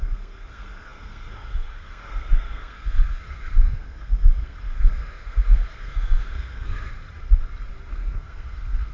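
Wind buffeting the camera microphone in irregular low gusts, over a steady background hiss.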